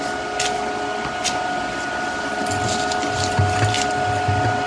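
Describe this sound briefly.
A few light metallic clicks and taps, with dull low bumps, as a steel flat-bar lever on a home foundry's lid-lift linkage is moved by hand about its bolted pivot, over a steady hum.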